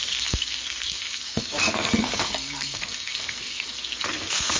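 Chicken thighs sizzling in hot oil in a stainless steel frying pan, a steady crackling hiss. There are a few knocks and a louder spell of sizzling about two seconds in, and a brief loud burst of sizzling near the end.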